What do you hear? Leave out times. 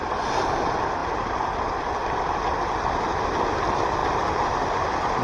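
Steady rushing water.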